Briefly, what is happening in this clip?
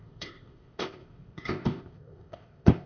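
Filter coffee being made in a drip coffee maker: clinks and taps of a glass coffee jar and scoop against the machine, a stretch of pouring water, the lid snapping shut and buttons being pressed.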